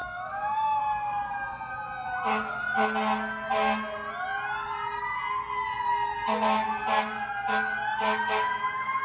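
Several emergency-vehicle sirens from approaching fire engines and police cars wail over one another, one switching to a fast yelp near the end. Two series of short horn blasts cut through, the first about two and a half seconds in and the second about six and a half seconds in.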